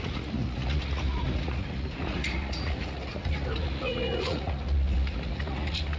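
Outdoor ambience: a low rumble of wind on the microphone, faint voices of people and a few scattered clicks.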